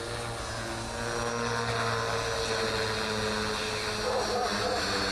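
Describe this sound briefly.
Align T-Rex 450 Pro electric RC helicopter in flight: a steady whine from its motor and rotor.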